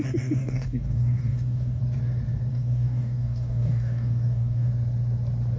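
Pickup truck engine idling steadily, a low even hum, with a short laugh in the first second.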